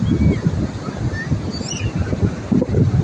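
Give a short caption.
Surf breaking and washing up a sandy beach, with wind buffeting the microphone.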